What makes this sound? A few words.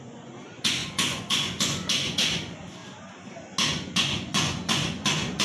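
hammer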